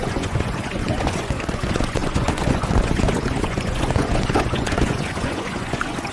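ASMR sound track: a dense, steady run of soft irregular clicks and crackles over a hiss.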